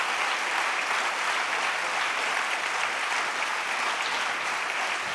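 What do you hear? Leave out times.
Large audience applauding in a hall, one long, steady spell of clapping that does not let up.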